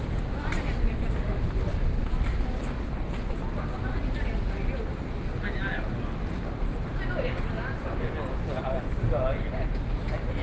台北市中山區, Taiwan - Small roadway
Traffic Sound, Noon break a lot of people walking in the road ready meal, Walking in the streets, Various shops sound
Taipei City, Taiwan, 2 May